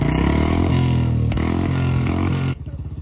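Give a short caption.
Royal Enfield Bullet's single-cylinder engine running loud as the bike is ridden, its pitch rising and falling with the throttle.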